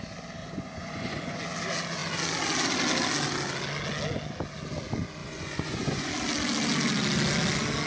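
Engine and propeller of a radio-controlled scale T-28 Trojan flying low past. It grows loud twice, about two and a half seconds in and again near the end, and its tone sweeps in pitch each time it goes by close.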